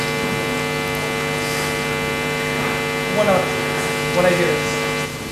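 Steady electrical mains hum with many evenly spaced overtones, switching on abruptly and cutting off suddenly just before the end, with faint distant voices under it about three and a half and four and a half seconds in.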